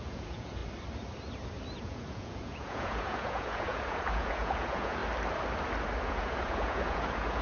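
Mountain stream rushing and murmuring, coming in about three seconds in and running on steadily over a low rumble of wind.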